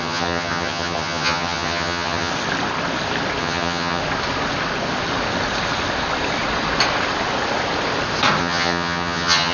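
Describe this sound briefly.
Hotteok frying in oil on a griddle, a steady sizzle, with a few sharp clicks scattered through it.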